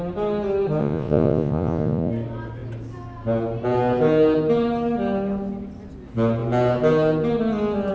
St Transverse, New York, NY, USA - Under the Denesmouth Arch
Saxophone player under Denesmouth Arch, Central Park.
6 July